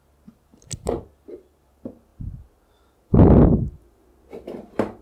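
Handling noise as a boxed PC power supply is turned over in the hands: a few clicks and light knocks, with one louder rubbing thump about halfway through.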